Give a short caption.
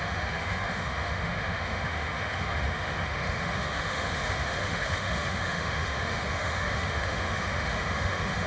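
John Deere S780i combine harvester running while harvesting: a steady drone from its engine and threshing machinery that grows slowly louder as the machine draws nearer.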